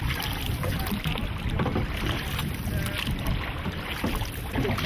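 Water rushing and splashing against a large paddled war canoe, with irregular paddle strokes and wind rumbling on the microphone.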